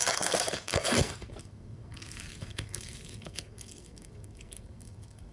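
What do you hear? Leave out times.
Thin plastic packaging crinkling and tearing as clay packets are opened and handled, with crackly squishing of soft foam clay, in several crackly bursts with quiet gaps and a few single sharp ticks between.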